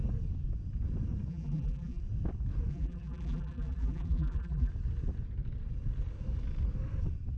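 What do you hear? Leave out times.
Wind buffeting the microphone of a Trek Slash 9.9 full-suspension mountain bike descending a dirt trail at speed, over tyre noise on the hardpack, with a few sharp knocks and rattles from the bike.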